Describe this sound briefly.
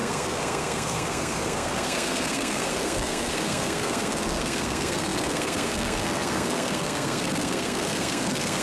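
UH-60 Black Hawk helicopter running on the ground: a loud, steady rush of turbine and rotor noise.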